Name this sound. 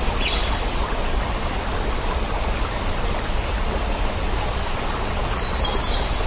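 bird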